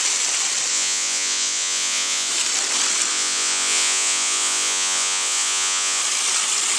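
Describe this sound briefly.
Many battery-powered Thomas & Friends Trackmaster toy engines running at once on plastic track, their small motors and wheels making one steady, dense whirring hiss.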